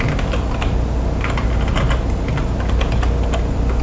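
Computer keyboard being typed on: an irregular run of light key clicks as a crossword answer is entered letter by letter.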